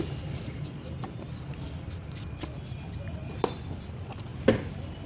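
Scattered faint clicks and light knocks of hands working the oil filter housing cap onto a diesel engine, with the sharpest knock near the end.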